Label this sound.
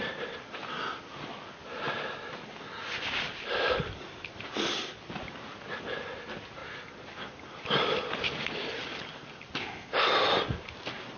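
breathing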